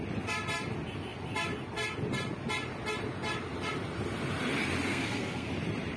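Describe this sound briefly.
Intercity passenger train running fast across a long bridge, heard from an open carriage window: a steady rushing rumble of wheels and air that swells and fades.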